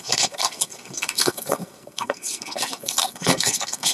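Snack packaging being worked open by hand: a run of irregular crackles, rustles and clicks as the wrapping is picked at and pulled.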